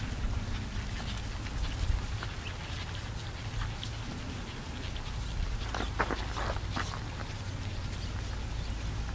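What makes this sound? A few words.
horse hooves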